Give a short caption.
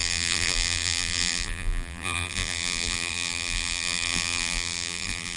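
Boat under way on open sea, running and washing through the water, with wind buffeting the microphone.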